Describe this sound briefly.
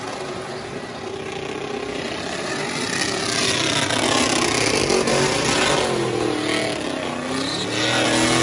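Pickup truck engines held at high revs, the pitch rising and falling over and over as the trucks spin donuts, with spinning tires hissing underneath.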